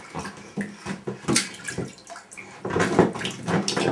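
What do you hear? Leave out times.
Bath water splashing in irregular bursts as a toddler paddles and slaps it with his hands in a small inflatable tub.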